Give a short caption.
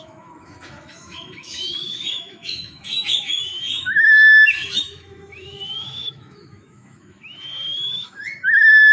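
Black-capped lory giving a series of loud, shrill, rising whistled calls.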